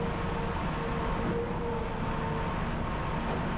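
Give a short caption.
Steady drone of heavy diesel machinery, a CAT 740B articulated haul truck and a CAT excavator running at the dig.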